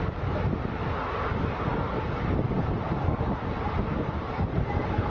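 Airbus A380 jet engines running loud and steady as the airliner rolls down the runway, a deep, continuous rumble with a hissing top that holds level throughout.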